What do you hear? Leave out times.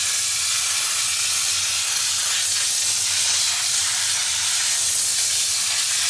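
Dry-steam jet from an industrial steam cleaner's wand, a loud steady hiss as the steam is sprayed onto a car's brake disc and caliper to degrease them.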